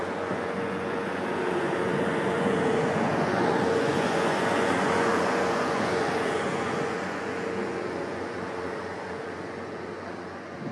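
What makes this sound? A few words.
loader engine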